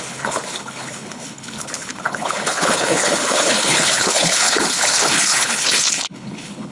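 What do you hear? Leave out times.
Dobermann wading through shallow lake water, legs splashing and sloshing.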